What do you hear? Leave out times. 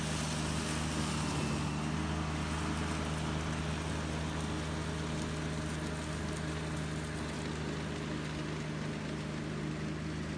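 McConnel Robocut remote-controlled tracked flail mower running steadily, its engine and spinning flail head cutting through dead bracken and brambles.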